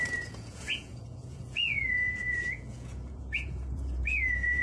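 A person whistling sharply: three drawn-out whistles, each starting high and dropping to a held note for about a second, with short upward chirps between them. It is the keeper's whistle that drives a pigeon flock up to fly.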